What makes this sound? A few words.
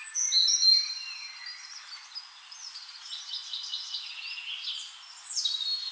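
bird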